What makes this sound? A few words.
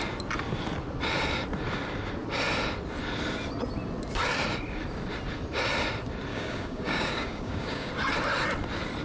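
breathing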